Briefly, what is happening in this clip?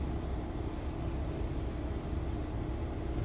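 Inside a KiHa 40 diesel railcar under way: the steady rumble of its diesel engine and the wheels on the rails, with a steady hum running through it.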